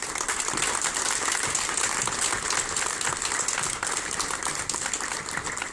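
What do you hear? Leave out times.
Audience applauding.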